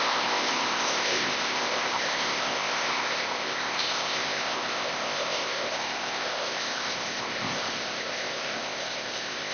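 Chain crate conveyor running, its twin white slat chains travelling along the stainless-steel track under a plastic crate: a loud, steady mechanical noise that does not change.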